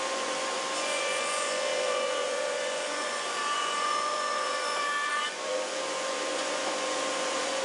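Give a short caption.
Table-mounted router spinning an Encore 9346 adjustable rail-and-stile cutter while a wooden strip is fed past it to cut the profile.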